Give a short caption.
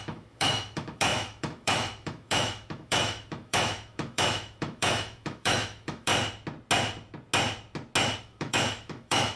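Hammer striking a SlapperTapper dent tool held against the crown of a Mazda 3's thin door panel: a couple of light taps.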